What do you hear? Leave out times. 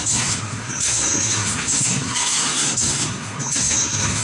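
Automatic counting and bagging machine running through its cycle.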